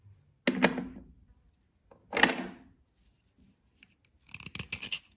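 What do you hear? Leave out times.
Knife blade scraping and shaving a dry white bar in short, irregular strokes, each a rasping scratch with pauses between.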